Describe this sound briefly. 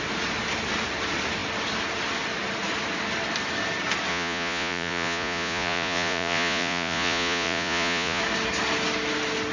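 Fully automatic horizontal hydraulic baling press running: a steady, loud machine noise from its motor and hydraulic pump.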